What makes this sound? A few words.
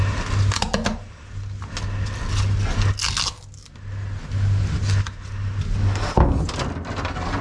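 duct tape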